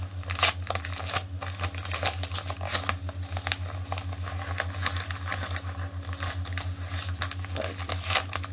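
A mail package being opened by hand: irregular crinkling, crackling and rustling of its wrapping, over a steady low hum.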